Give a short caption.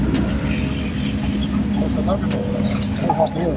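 Steady low rumble of city street traffic.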